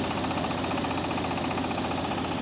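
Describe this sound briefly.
Two-wheel power tiller's single-cylinder diesel engine running steadily under load, belt-driving a rice huller that is milling paddy.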